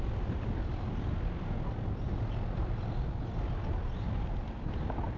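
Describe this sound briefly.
Steady city traffic noise with a low rumble of wind and road on a bicycle-mounted camera.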